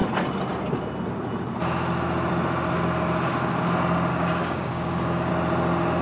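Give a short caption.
Boat engine running at a steady drone over a rushing hiss.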